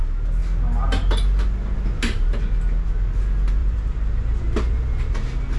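Inside a double-decker bus in motion: a steady low engine and road rumble, with a handful of sharp irregular rattles and clicks from the bodywork and fittings, the loudest about two seconds in.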